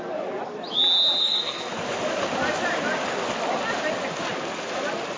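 A referee's whistle blows one long blast about half a second in, starting the water polo swim-off, over steady chatter and shouts from spectators.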